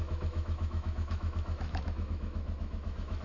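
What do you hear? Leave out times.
Honda Tornado 250 motorcycle's single-cylinder four-stroke engine idling with a steady, quick, even pulse.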